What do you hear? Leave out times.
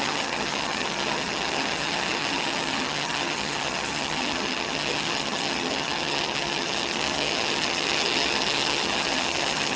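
Waterfall pouring, heard from right beside the falling water: a loud, steady rush of water.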